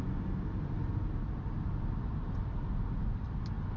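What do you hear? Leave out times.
Kia Rio's 1.2-litre four-cylinder petrol engine and tyre noise heard from inside the cabin while driving.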